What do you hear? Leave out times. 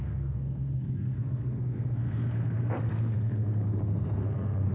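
Boeing B-17 Flying Fortress's Wright Cyclone radial engines running in a steady low drone as the bomber lands.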